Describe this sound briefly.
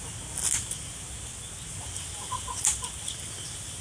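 Scissors snipping durian leaves: a faint snip.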